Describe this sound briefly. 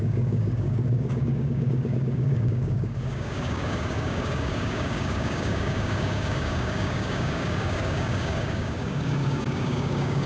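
Plymouth Road Runner's V8 idling with a steady, evenly pulsing low exhaust rumble.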